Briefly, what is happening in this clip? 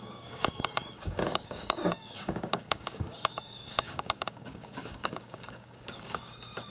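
Young nursing kittens mewing in short, high-pitched cries, again and again, calling to their mother cat as she returns to them. Scattered light clicks and knocks come in between.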